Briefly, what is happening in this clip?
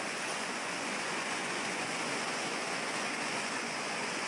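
Steady wash of ocean surf.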